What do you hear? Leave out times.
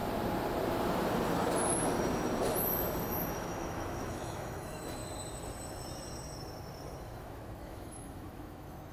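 SEPTA Market-Frankford Line el train moving along the platform.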